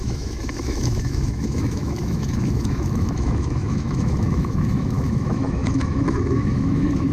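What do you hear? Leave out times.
Wind rumbling over the microphone of a camera riding with a cyclocross bike in a race, with a few sharp clicks from the bike.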